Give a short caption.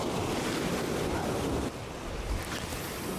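Ocean surf breaking and washing against jetty rocks, with wind buffeting the microphone.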